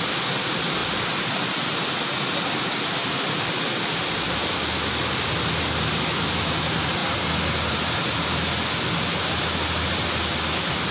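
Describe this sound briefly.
Steady rushing of a waterfall, even and unbroken.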